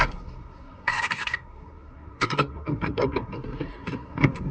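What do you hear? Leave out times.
Socket ratchet clicking in quick runs as a bolt through the bed frame's metal bracket is turned.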